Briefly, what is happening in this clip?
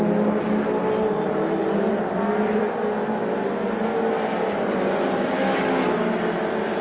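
Several four-cylinder mini stock race cars running at racing speed around a dirt oval, their engines swelling and fading as cars pass close by.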